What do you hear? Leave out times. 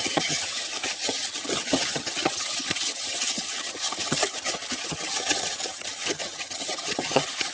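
Bubble wrap and cardboard packaging rustling and crackling as they are handled and pulled off an oven door.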